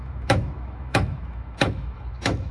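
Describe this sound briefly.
A hammer striking wood.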